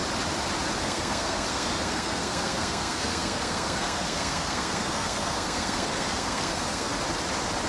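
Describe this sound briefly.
Steady rushing of a creek's flowing current, an even noise that holds level throughout.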